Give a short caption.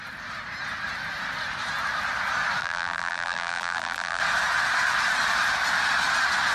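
A huge flock of snow geese honking together in a dense, continuous clamour that swells steadily louder as the flock takes flight.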